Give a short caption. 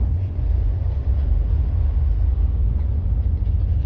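Offshore sportfishing boat's engine running with a loud, steady low rumble.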